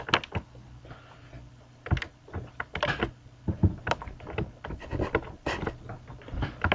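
Irregular clicks and knocks of a computer keyboard and mouse being worked, more than a dozen spread over several seconds, some with a dull thump, over a faint low hum.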